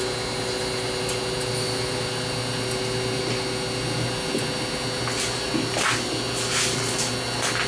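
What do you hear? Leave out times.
Panasonic inverter microwave oven running at full power heating a mug of water.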